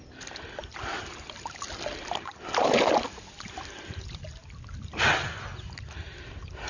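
Water splashing in surges about every two seconds as a small boat is paddled along. The loudest splash comes about two and a half seconds in.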